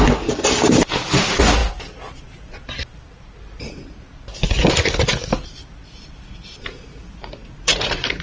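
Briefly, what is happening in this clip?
Packaging being torn open.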